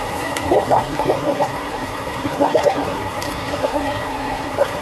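Coolant gurgling in a 2001 GMC truck's plastic coolant reservoir, heard as four bunches of quick rising glugs. This is trapped air bubbling out of the cooling system as it is refilled after a heater core flush.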